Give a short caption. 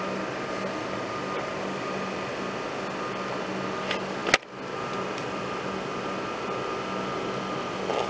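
Melbourne Metro suburban electric trains running through station platforms: a continuous rumble of wheels and traction motors.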